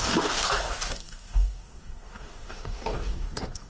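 Hooked largemouth bass thrashing and splashing at the water's surface beside the boat for about the first second, then quieter with a few small clicks and two sharp clicks near the end.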